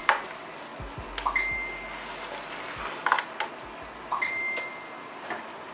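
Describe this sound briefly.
A metal spoon stirring crab roast in a steel pot, with sharp clinks and scrapes against the pot and a few short squeaks.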